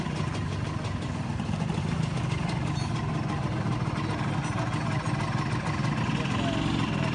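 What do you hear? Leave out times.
A Yamaha motorcycle engine running steadily.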